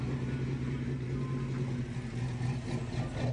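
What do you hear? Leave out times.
A car engine running steadily at low revs.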